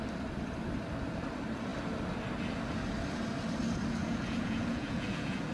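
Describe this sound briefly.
Electric multiple-unit passenger train passing, its wheels rumbling over the tracks and points with a steady hum underneath.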